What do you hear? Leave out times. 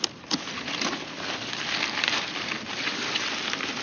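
Zucchini leaves and stems rustling and crackling as they are pushed aside and handled, with scattered sharp clicks and snaps as the fruit is cut off the plants with a knife.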